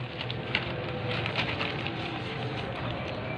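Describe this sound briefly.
Plastic courier mailer bag crinkling and rustling as it is cut open with scissors and handled, with scattered short snips and crackles.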